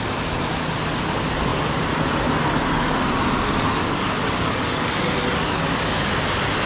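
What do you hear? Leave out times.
Steady outdoor noise of passing road traffic.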